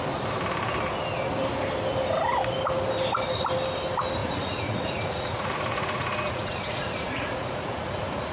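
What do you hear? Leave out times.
Eastern wild turkey gobblers gobbling.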